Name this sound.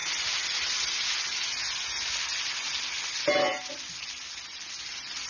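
frying food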